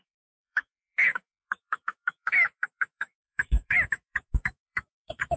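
Cinnamon bittern calls from a hunting lure recording: short clucking notes repeated irregularly, with a few louder, longer calls that fall in pitch. The notes come faster after about halfway, with a few low thumps among them.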